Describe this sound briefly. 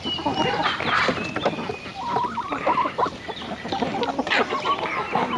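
A flock of chickens, White Rock hens among them, clucking in short, scattered calls while they forage.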